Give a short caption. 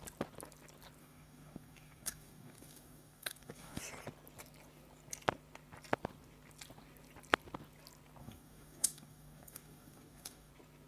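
Close-miked eating sounds: a person chewing rice and chicken curry eaten by hand, with frequent sharp, wet mouth clicks and smacks at irregular intervals. A faint, low, steady hum runs underneath.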